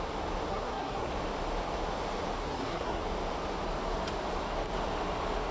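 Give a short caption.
Steady rushing noise on the flight deck of an Airbus A300-600 in flight: airflow over the airframe and engine noise, with a low rumble underneath.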